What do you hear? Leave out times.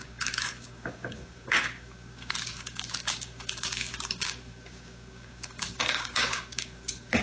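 Small toy blind-pack packaging being opened by hand: a wrapper tearing and crinkling, with scattered clicks and taps of small plastic pieces. It comes in irregular bursts rather than a steady sound.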